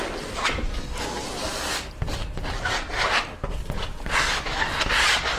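A painting tool dragged across a stretched canvas, spreading wet paint in several scraping rubs, the longest and loudest near the end.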